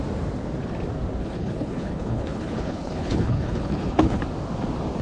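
Wind buffeting the microphone over choppy sea, with a steady rumbling wash of water around a kayak. A single sharp knock about four seconds in.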